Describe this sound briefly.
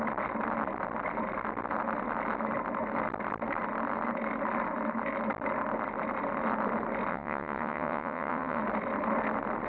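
Steady wind and road noise from a fixed-gear bicycle riding on pavement, picked up by a camera mounted on the bike, with a faint steady hum under it.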